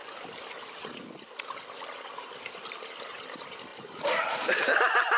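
Pool water lapping and trickling as a swimmer moves through it. A little over three and a half seconds in, a voice breaks in louder with quick repeated pitched syllables, about six a second.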